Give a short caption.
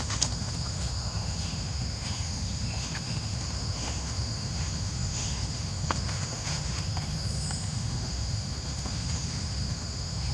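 Steady high-pitched insect chorus, two unbroken high tones, over a low rumble, with faint scattered clicks and rustles.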